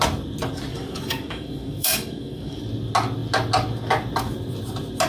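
Small sharp metal clicks and taps, irregularly spaced, from a screwdriver and tiny screws on the sheet-metal chassis and floppy drive mount as the drive's screws are taken out. The loudest click comes about two seconds in, and a faint low hum joins in the second half.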